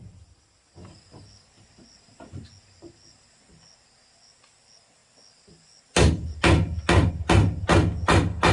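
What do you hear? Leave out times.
Hammer blows on wood, as when nailing boards: a few light taps.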